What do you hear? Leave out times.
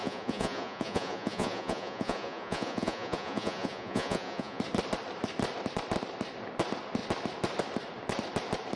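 'Total Turmoil' single-ignition firework barrage firing its finale: a rapid, dense run of bangs and crackles.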